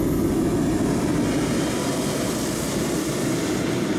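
Turbine engine of an RC model jet running as the jet rolls along the runway: a steady jet roar and hiss with a thin high whine. The whine climbs in pitch at the start, and the hiss swells about halfway through.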